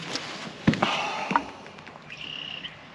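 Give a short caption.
Metal hose coupling and valve fittings on a propane railcar being handled and worked on the threads: scattered light clinks, scrapes and knocks.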